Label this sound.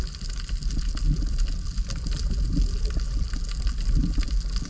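water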